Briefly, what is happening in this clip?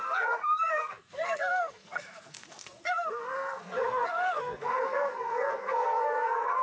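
A pack of hunting dogs barking and yelping rapidly as they fight a collared peccary cornered in a burrow.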